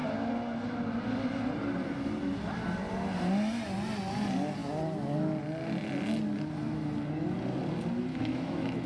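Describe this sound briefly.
A pack of autograss racing cars running flat out on a dirt oval, several small engines revving together. Their pitch keeps rising and falling as the drivers accelerate and lift through the bends.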